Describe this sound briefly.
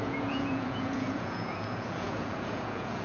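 MTR M-Train (Metro-Cammell electric multiple unit) running through a tunnel, heard from inside the carriage.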